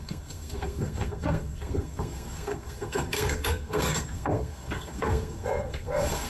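Hand work on the copper pipework and clips inside a Worcester-Bosch combination boiler: a run of irregular small clicks and knocks as fittings are handled and pushed into place, busiest from about three to five and a half seconds in.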